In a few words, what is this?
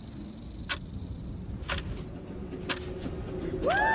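clock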